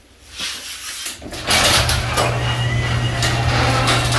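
Garage door opening: its opener starts about one and a half seconds in and runs steadily with a strong low hum and a mechanical rattle.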